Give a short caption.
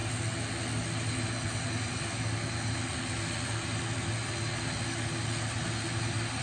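Airbus C295's twin turboprop engines running as the aircraft taxis past: a loud, steady propeller drone with a thin high whine above it.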